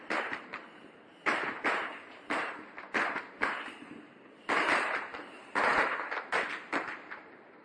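Fireworks going off: a rapid, irregular series of sharp bangs, several in a second at times, each with a short echoing tail, tailing off near the end.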